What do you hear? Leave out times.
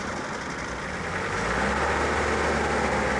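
Road traffic driving past.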